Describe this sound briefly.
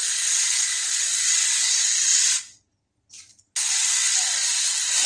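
Makita cordless hedge trimmer running with a steady high whine as its blades cut through leafy, grass-like plants.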